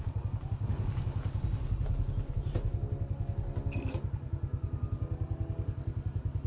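Motorbike engine running steadily with a rapid, even low throb.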